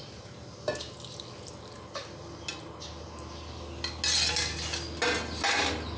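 Metal ladle clinking lightly against an aluminium saucepan a few times, then several louder clanks as the pan is set back down on a gas stove, the last one the loudest.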